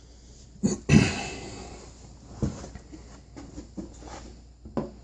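Hand handling small screws and tools on a rubber work mat: a sharp knock about a second in, a louder clatter that fades over about a second, then several light clicks.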